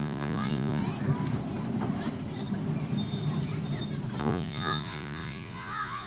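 Miniature-railway passenger train running slowly round a curve: a steady low rumble of the locomotive and coaches on the track, with voices in the background.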